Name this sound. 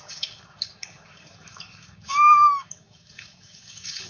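monkey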